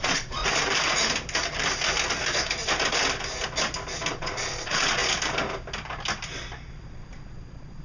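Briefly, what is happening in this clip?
Plant-based (PLA) SunChips compostable chip bag being handled, giving a dense, crackly crinkling full of sharp clicks.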